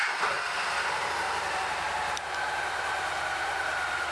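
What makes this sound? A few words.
motorcycle engine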